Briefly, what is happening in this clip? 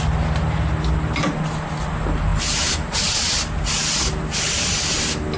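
Aerosol can of starting fluid hissing as it is sprayed into a lawn tractor engine's carburetor.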